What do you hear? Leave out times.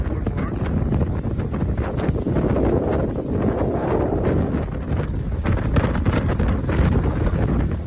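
Strong gusty wind buffeting the microphone over wind-driven, choppy water splashing against a bulkhead and boardwalk. This is storm wind piling sound water up onto the shore.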